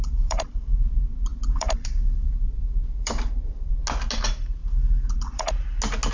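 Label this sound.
computer keyboard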